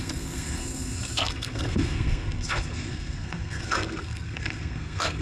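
A cast with a popping cork rig: about two seconds in the cork lands on the water with one loud, short bloop, then it is jerked and pops about every second and a quarter. Water laps steadily against the kayak hull underneath.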